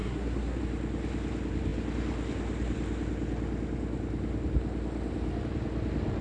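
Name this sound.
boat engine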